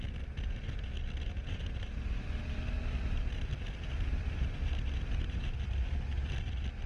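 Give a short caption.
Steady wind rush and low buffeting on the onboard camera of a Honda Africa Twin 1100 (CRF1100L) motorcycle cruising at about 90 km/h, with the bike's parallel-twin engine running underneath.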